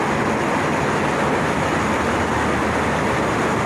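Steady rush of fast, turbulent river water.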